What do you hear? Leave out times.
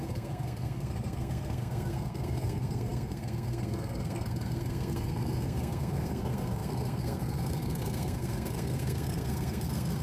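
Big-horsepower drag radial race car engines idling loud and lumpy at the starting line.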